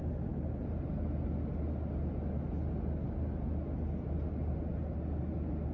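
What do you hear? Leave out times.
Steady low roar of engine and airflow noise in the economy cabin of a Boeing 737-900 airliner in flight, even and unchanging throughout.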